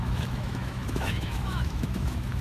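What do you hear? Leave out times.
Hoofbeats of a horse cantering on sand arena footing, heard against indistinct background voices and a steady low rumble.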